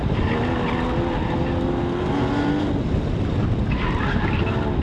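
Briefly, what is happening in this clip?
Porsche sports car engine pulling hard at high revs, its pitch climbing and dropping again and again as the car accelerates and brakes between cones. Tires squeal in short bursts through the hard corners.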